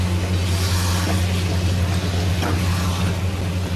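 Wooden spatula stirring thick potato-and-eggplant masala in a kadhai, with three knocks of the spatula against the pan about a second and a half apart, the last the loudest, over a steady low hum.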